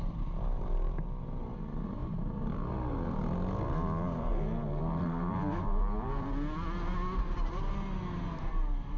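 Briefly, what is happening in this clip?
Motocross dirt bike engine heard from the rider's helmet, revving up and down as the throttle opens and closes through the corners.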